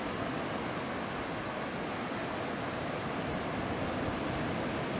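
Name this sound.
ocean waves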